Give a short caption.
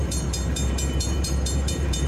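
Diesel freight locomotive horn sounding for a grade crossing.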